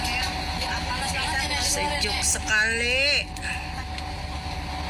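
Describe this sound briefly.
Steady low rumble of a vehicle driving, heard from inside its cabin.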